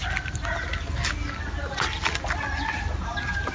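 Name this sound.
animal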